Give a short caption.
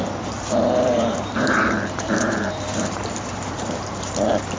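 Six-week-old basset hound puppies play-fighting, giving short puppy growls in several brief bursts.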